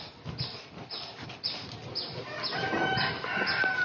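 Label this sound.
rooster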